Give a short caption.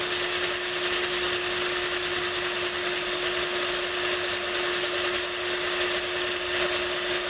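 Electric drill running steadily as its bit grinds into the side of a glass bottle, with water poured over the cut.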